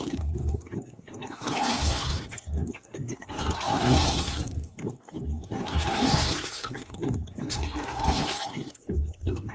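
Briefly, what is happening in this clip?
Electrolux top-load washer agitating.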